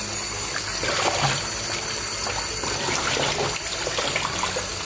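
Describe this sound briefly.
Kitchen tap running in a steady stream into a stainless steel pot of water and spinach leaves, splashing as a hand moves the leaves about to wash out the sand.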